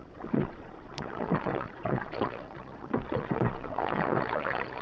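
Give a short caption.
Rowboat being rowed steadily.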